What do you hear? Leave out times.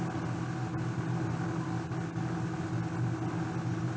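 Steady low machine hum from the room or computer, with a few faint clicks.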